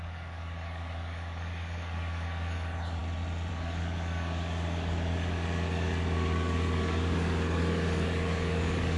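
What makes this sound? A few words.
tractor engine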